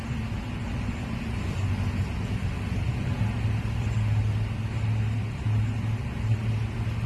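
Steady low rumble of a car driving along the road, engine and tyre noise heard from inside the cabin.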